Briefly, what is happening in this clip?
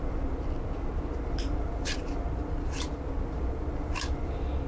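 Trading cards and pack wrapper handled in the hands.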